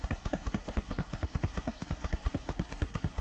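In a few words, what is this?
clicking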